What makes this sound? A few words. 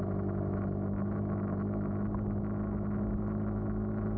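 vehicle engine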